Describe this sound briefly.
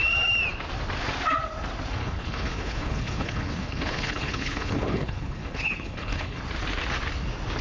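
Wind rumbling on the on-board camera's microphone as a downhill mountain bike is ridden fast down a dry dirt course.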